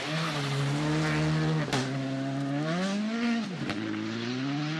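Škoda Fabia rally car's turbocharged four-cylinder engine under hard throttle. Its note holds steady, climbs for over a second, then drops sharply, with a sharp crack about two seconds in and another near four seconds.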